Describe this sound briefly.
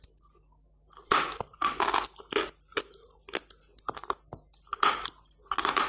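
A piece of Badger (Barsuk) chalk being bitten and chewed close to the mouth: clusters of dry, crisp crunches, each run fading off, with short pauses between the runs.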